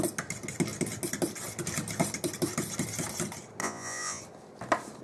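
A metal fork stirring wet banana batter in a mixing bowl, clinking and scraping against the bowl in a quick run of clicks that stops about four seconds in.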